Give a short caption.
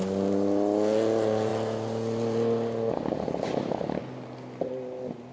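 Rally cars at full throttle on a gravel stage. The engines rev high and drop in steps through gear changes as each car passes.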